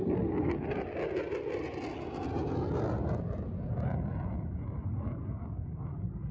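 F-16 fighter jet engine roaring as the jet flies past and away. The rough, crackling roar is loudest at the start and fades slowly as the jet recedes.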